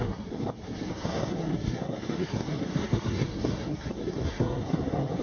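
Strong wind buffeting the microphone in gusts, over the rush and slosh of water around a sailing dinghy in rough water.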